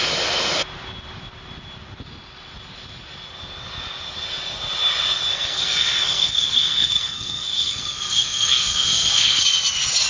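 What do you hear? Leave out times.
Jet airliners taxiing, their engines giving a steady whine.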